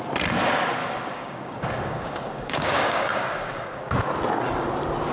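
Skateboard wheels rolling on a concrete floor, broken by several sharp clacks of the board popping, flipping and landing, the loudest about half a second in.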